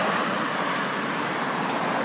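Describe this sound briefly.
Several cars passing one after another on a road, their tyre and engine noise swelling and fading as each goes by.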